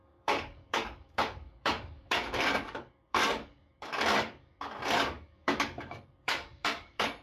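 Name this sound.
welder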